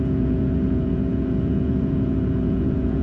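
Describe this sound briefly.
Boeing 757-200 jet engines heard from inside the passenger cabin: a steady, loud drone with a low rumble and a few constant hum tones, unchanging throughout.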